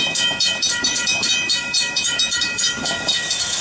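Railway level-crossing alarm bell ringing in rapid, even strikes, stopping shortly before the end.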